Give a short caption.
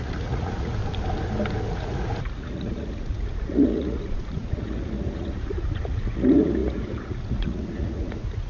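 Underwater sound heard through an action camera's waterproof housing: a muffled low rumble of moving water with scattered clicks and knocks.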